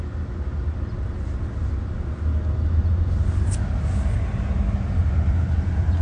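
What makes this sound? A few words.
vehicle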